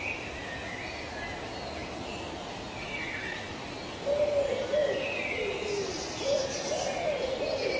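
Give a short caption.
Forest soundscape of many birds calling: short chirps and whistles overlap throughout over a steady background hiss.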